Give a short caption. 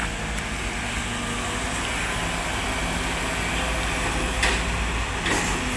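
Diesel engine of a Sumitomo amphibious long-reach excavator running steadily while it dredges river mud, its drone shifting slightly in pitch with the work.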